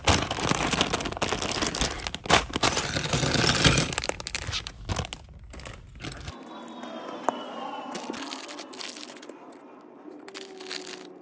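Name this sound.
plastic bag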